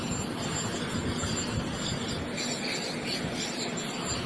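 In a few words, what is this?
jet engine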